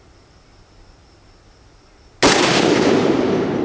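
A single rifle shot from a WASR-10 AK rifle, a 7.62×39 mm AK-pattern rifle, about two and a half seconds in: a sharp crack followed by a long echo that fades over more than a second.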